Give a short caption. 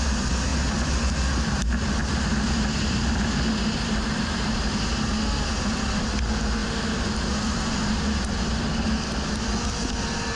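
Racing quad's engine running hard and steady at speed, heard from a microphone mounted on the machine, with wind and rumble over it.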